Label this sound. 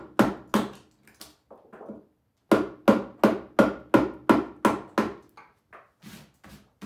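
mallet and chisel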